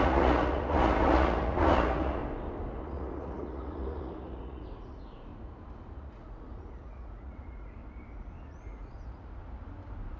Praha, Park Karlov, under bridge
soundscape under bridge. under the street level there is another layer fo trains.